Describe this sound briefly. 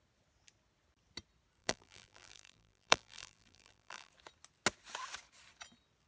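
Large knife chopping and slicing into the husk of a green coconut.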